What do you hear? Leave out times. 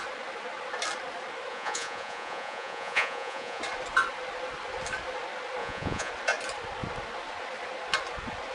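Ratchet wrench clicking as it tightens the manifold bolts.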